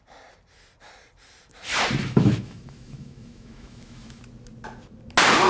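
Two loud, sudden hits about three and a half seconds apart, each with a short sweeping tone, over a low steady hum.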